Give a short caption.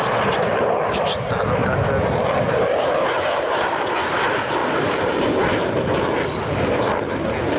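Dassault Rafale fighter's twin turbofan jet engines, a loud, steady jet roar as the aircraft manoeuvres overhead.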